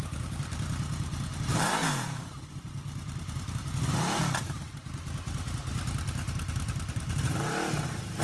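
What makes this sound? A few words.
motorcycle exhaust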